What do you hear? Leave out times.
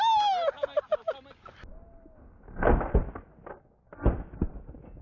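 Shotgun blasts fired at landing geese.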